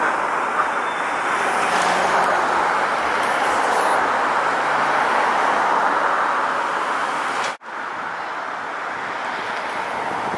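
Steady rolling noise of a green Perley Thomas streetcar moving away along its rails, mixed with road traffic. The sound cuts out sharply for an instant about seven and a half seconds in, then continues a little quieter.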